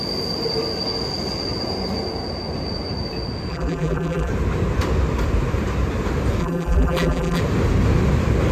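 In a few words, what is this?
subway train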